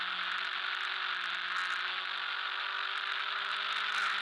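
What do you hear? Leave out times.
Sport motorcycle engine at high revs on a track lap, heard from onboard under heavy wind noise.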